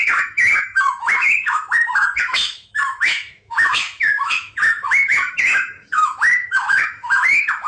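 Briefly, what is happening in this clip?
A cucak emas Papua songbird singing a fast, continuous run of squeaky, chattering notes.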